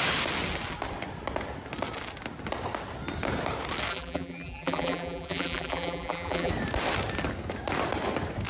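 Fireworks crackling overhead: many small, sharp, irregular pops at several a second, with denser flurries about four and a half seconds in and again near the end.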